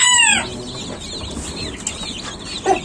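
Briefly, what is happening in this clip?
A brooder full of newly hatched chicks peeping constantly, many high falling chirps overlapping.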